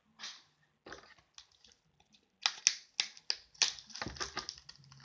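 Packaging being handled: a run of sharp crackles and clicks, thickest a little past the middle, as art brushes are taken out of their wrappers.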